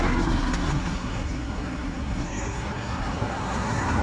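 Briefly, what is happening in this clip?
Traffic noise from cars passing on the street beside the sidewalk. The rush of two passing cars swells and fades.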